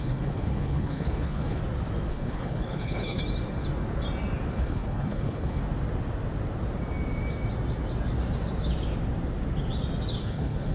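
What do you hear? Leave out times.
Town ambience: a steady low rumble of distant traffic, with small birds chirping and twittering over it again and again.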